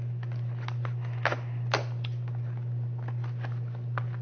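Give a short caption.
Plastic-and-card blister packaging of swim goggles crinkling, crackling and snapping in irregular bursts as it is pried and cut open by hand. A steady low hum runs underneath.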